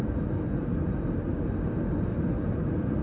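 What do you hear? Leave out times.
Steady cabin noise of an Airbus A321-231 in descent, heard from a seat over the wing: an even, low roar of airflow and its two IAE V2533-A5 engines.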